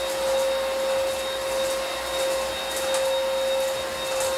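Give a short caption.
Eureka RapidClean Pro cordless stick vacuum's motor spinning up and running with a steady whine over a rush of air.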